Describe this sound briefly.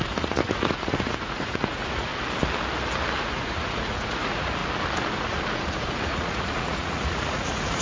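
Steady rain falling on surfaces.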